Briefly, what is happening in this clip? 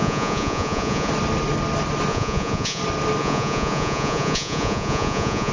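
Hammer striking a steel drift held against the housing of a vane air compressor airend.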